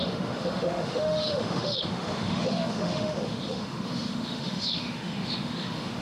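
Small birds chirping, with a pigeon cooing in a run of repeated notes that stops about halfway through, over a low steady hum.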